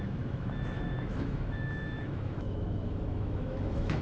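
Tram interior with the low rumble of the tram and its door warning signal: three evenly spaced beeps about a second apart, then a single higher beep. A sharp knock near the end, likely a basketball bouncing on the tram floor.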